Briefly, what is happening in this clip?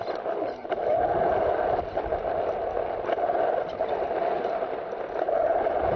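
Radio-controlled car driving over gravel, its drivetrain and tyres heard from the onboard camera, easing off and picking up again several times.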